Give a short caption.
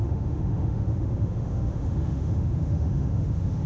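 Road noise inside a car cabin at highway speed on wet pavement: a steady low rumble of tyres and engine with a wash of wind and spray.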